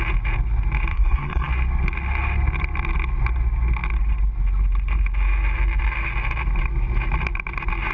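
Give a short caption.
ATV engine running steadily under way on a rough dirt trail, heard close up from a camera mounted on the machine, with occasional knocks as it rides over bumps.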